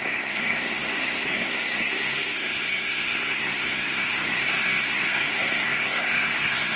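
Bridgeport-style milling machine running a 1/2-inch solid carbide end mill through a light finishing pass, about 4 thou, along the sidewall of a silicon bronze bar. The cut is steady and even, over a constant high hiss of compressed air blowing the chips clear.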